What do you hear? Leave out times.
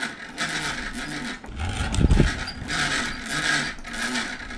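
Rope being hauled hand over hand through a pulley to hoist a load, a rasping rub in repeated pulls.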